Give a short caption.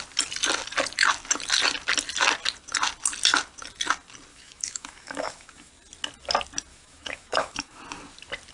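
Close-miked mouth sounds of a person chewing sea hare meat.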